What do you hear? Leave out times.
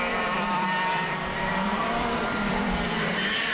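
Several two-stroke racing kart engines running on the circuit, their pitch rising and falling as they accelerate and lift off through the corners.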